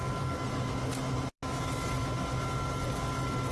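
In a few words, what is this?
kitchen equipment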